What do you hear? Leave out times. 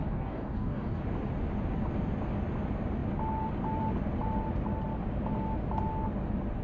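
Steady road and driving noise inside a Mercedes-Benz truck cab.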